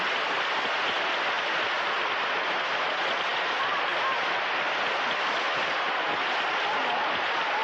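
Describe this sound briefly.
A large concert-hall audience applauding steadily, with a few voices calling out over the clapping.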